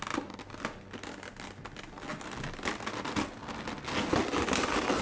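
Clear plastic blister-tray packaging crinkling and crackling under the hands as it is handled and lifted, busier and louder in the last couple of seconds.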